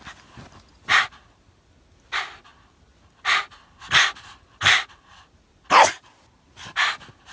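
Dog huffing and panting: about eight short, breathy puffs at uneven intervals, the loudest about five and a half seconds in.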